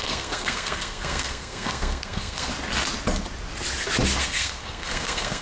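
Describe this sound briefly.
Irregular knocks and soft thumps of mantou dough being kneaded hard by hand on a board, a few sharper raps among duller presses.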